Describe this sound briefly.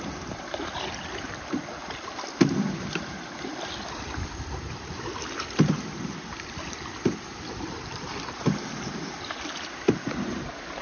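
Kayak paddle strokes in the water.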